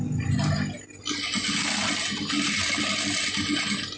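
Industrial sewing machine running as it stitches a patch pocket onto fabric. It starts about a second in, runs at a fast, even stitch rate with a brief hitch in the middle, and stops just before the end.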